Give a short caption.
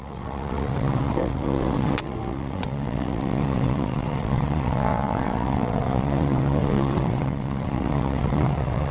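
KTM EXC-F 250's single-cylinder four-stroke engine revving up and dropping back as the enduro bike is ridden hard, its pitch rising and falling with throttle and gear changes.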